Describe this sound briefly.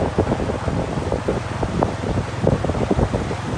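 Wind buffeting the microphone of a moving motorbike, over the low steady hum of its engine, with a dense run of irregular knocks and clatter.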